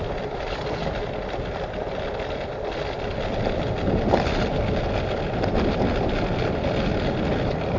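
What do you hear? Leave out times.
Wind buffeting the microphone of a camera on a moving bicycle, with road and tyre rumble underneath.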